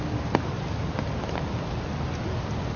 Parque - Tenente Siqueira Campos - Trianon - Rua Peixoto Gomide, 949 - Cerqueira César, São Paulo - SP, 01409-001, Brasil - Dia de chuva na ponte do Parque Trianon - SP
O áudio da paisagem sonora foi gravado no cruzamento onde se encontra a ponte dentro do Parque Trianon, em São Paulo - SP, Brasil, no dia 17 de setembro de 2018, às 12:46pm, o clima estava chuvoso e com ventos leves. Foram usados apenas o gravador Tascam DR-40 com seus microfones condensadores cardióides, direcionados para fora, acoplado em um Tripé Benro.